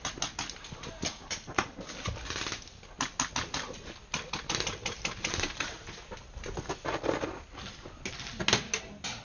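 Irregular sharp clicks and clacks, several a second, with a few louder knocks near the end.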